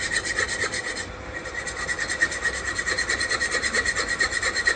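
A metal bar is pressed against a fast-spinning steel workpiece and rubs on it in friction welding, making a fast, rhythmic rasping scrape over a steady high whine. The scrape briefly lets up about a second in.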